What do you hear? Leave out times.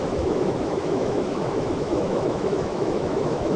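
Steady rushing of a mountain river, an even noise that stays level throughout.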